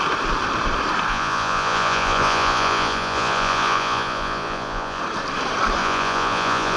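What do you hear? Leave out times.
Rushing water on a water slide.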